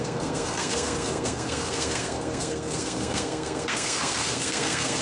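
Plastic bag and candy wrappers crinkling and rustling as hands rummage through them, soft at first and louder crackling from about four seconds in.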